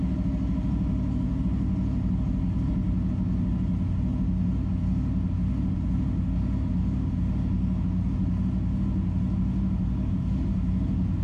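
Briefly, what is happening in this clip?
Dirt late model race car's new carbureted V8 just fired for the first time.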